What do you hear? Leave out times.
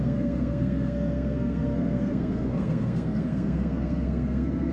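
Hitachi 120 wheel loader's diesel engine running steadily, heard from inside the cab, with a whine whose pitch wavers slightly as it drives with a loaded bucket.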